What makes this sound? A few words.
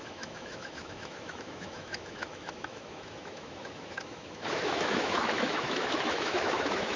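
stream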